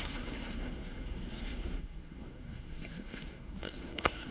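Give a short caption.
Insects buzzing steadily in the open air.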